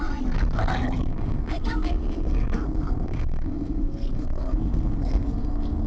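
Car cabin noise while driving: a steady low engine and road rumble, with a voice speaking indistinctly over it on and off.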